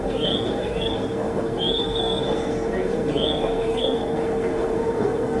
I was in the station when I heard this amazing bird sound; it was not familiar to me, so I walked around, trying to tune in and listen more. I found a place where the noise seemed louder, and listened for a while before realising the sound was strangely repetitive... I looked up to discover that there was a speaker above my head playing the sound. Not sure what the original bird call is, nor why it is playing in the Komaba Todai-mae station, but I thought this was an interesting feature of the Tokyo soundscape.
3 February 2017, 14:40